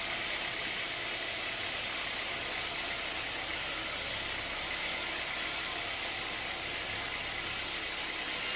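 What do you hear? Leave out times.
Band sawmill running steadily as its blade cuts lengthwise through a large log.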